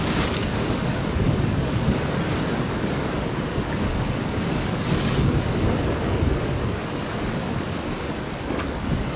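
Sea waves washing and breaking against rocks below, a steady rushing that swells twice, with wind buffeting the microphone.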